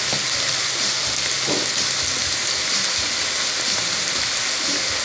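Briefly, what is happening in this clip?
Ground-turkey fried rice sizzling steadily in a large frying pan, a fine crackling hiss, with soy sauce just mixed in.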